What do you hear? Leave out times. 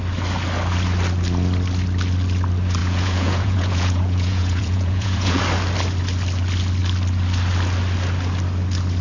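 A boat motor running steadily as a low, even hum.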